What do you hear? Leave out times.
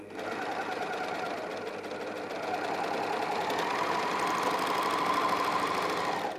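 Bernina overlocker (serger) stitching a fabric sample: a brief run, a short pause.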